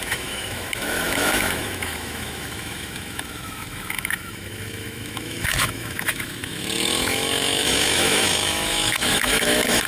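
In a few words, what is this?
ATV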